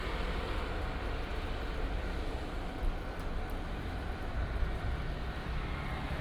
Pinghe St., Dadu Dist. 台中市 - Walk along the tracks
Walk along the tracks, Factory sound, Traffic sound, train runs through